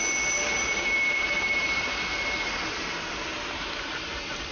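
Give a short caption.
Metre-gauge Glacier Express coaches rolling past, their wheels squealing in several steady high tones that come and go. The noise fades away as the last car goes by.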